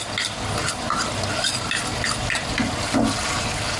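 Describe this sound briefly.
Wooden spatula stirring diced chicken curry filling in a non-stick wok, with scattered clicks and scrapes against the pan over a faint steady sizzle from the simmering filling.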